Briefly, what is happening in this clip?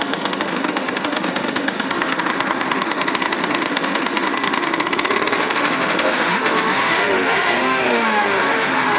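Yamaha Aerox 50cc two-stroke scooter engine running steadily.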